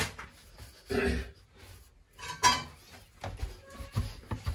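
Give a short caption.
Hands working bread dough in a flour-filled wooden trough: irregular soft thuds as lumps of dough are pressed and turned over, with rubbing and scraping of flour against the wood.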